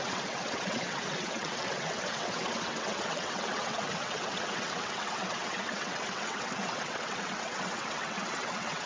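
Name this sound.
stream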